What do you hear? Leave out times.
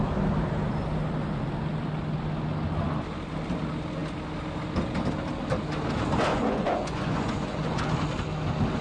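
Motorway traffic passing.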